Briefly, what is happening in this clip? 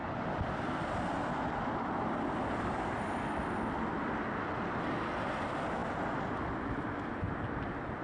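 Road traffic.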